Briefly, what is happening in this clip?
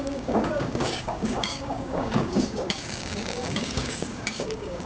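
Patties sizzling on a flat steel griddle, a steady frying hiss broken by sharp clicks and scrapes of a metal spatula on the griddle plate.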